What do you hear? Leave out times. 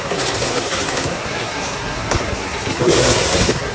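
Siruba industrial sewing machine stitching in three short bursts, its motor speeding up and slowing down each time, with a steady hum between them.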